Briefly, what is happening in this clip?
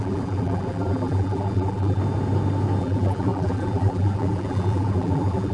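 Cabin noise of an ATR 72-500 twin turboprop climbing out after takeoff: a steady drone with a deep propeller hum and a thin higher steady tone over it.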